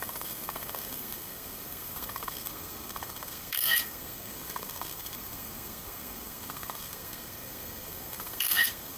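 Two camera shutter clicks about five seconds apart, each a quick double snap, over a faint steady hiss with light regular ticking.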